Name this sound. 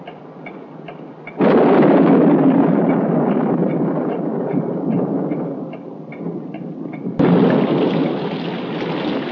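thunderstorm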